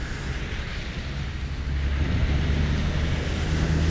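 A low, steady engine hum that grows louder about two seconds in, over a hiss of wind on the microphone.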